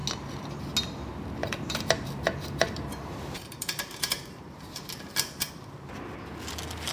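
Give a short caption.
Hands-on bicycle assembly: metal parts and tools being handled.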